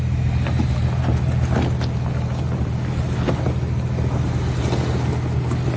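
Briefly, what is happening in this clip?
Jeep Wrangler engine running steadily at low revs while the Jeep crawls over a rocky trail.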